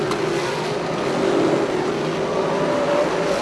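Small-block V8 engines of two 358 dirt modified race cars running hard side by side at racing speed: a steady, even engine drone.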